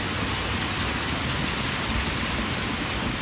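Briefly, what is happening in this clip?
Heavy rain pouring down steadily.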